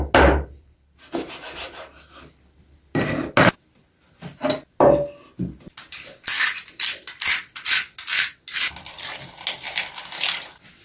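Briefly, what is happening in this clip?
A knife and cleaver working a whole fish on a wooden cutting board: bursts of scraping strokes and several heavy chops through the fish into the board.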